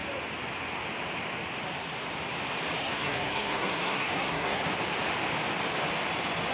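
A loud, steady rush of water, growing a little louder about two seconds in.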